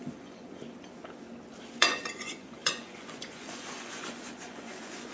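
Cutlery clinking against a dinner plate as food is cut and picked up: two sharp clinks about one and a half seconds in, a little under a second apart, the first louder and ringing briefly, with light scraping between.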